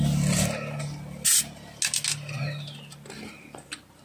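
A plastic bottle of fizzy lemon soda being handled and drunk from inside a car: a short sharp hiss about one and a half seconds in, then a few quick clicks, over a low steady hum that fades away.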